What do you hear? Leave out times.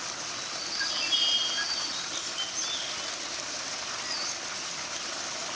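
Running water of a stream, with water pouring from a spring spout, as a steady rushing sound. Short bird chirps come through now and then.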